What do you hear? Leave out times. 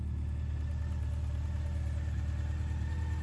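Honda CB1100's air-cooled inline-four engine idling steadily, just restarted on fresh oil after an oil and filter change.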